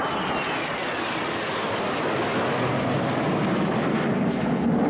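A formation of Kawasaki T-4 jet trainers flying overhead: a steady roar from their twin turbofan engines. A whine in it falls in pitch over the first two or three seconds as the jets go by.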